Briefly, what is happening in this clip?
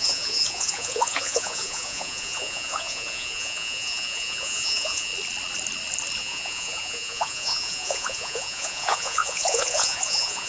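Ballpoint pen scratching across paper in quick, irregular strokes, heaviest in a few clusters, over a steady high-pitched background whine.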